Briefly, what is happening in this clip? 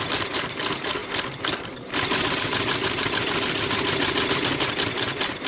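Shoe-repair trimming machine running with a fast, even clatter as the welt and midsole edge of a work boot are trimmed narrower.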